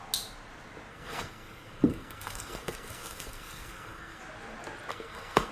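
Hands opening a Panini Prizm Choice trading-card box and pulling out its cellophane-wrapped pack: cardboard and plastic wrap rustling, with a few sharp snaps, the loudest about two seconds in and near the end.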